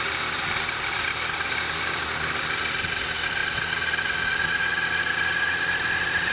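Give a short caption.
Nitro glow engine of a Hirobo Sceadu Evolution 50 RC helicopter, an O.S. 50 SX Hyper, running steadily with the model on the ground.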